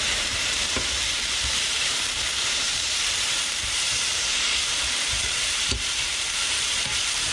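Shredded potatoes and bell pepper strips sizzling steadily in hot oil in a frying pan as they are stir-fried, with a couple of light knocks of the spatula against the pan.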